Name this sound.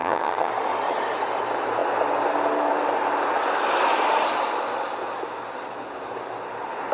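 street traffic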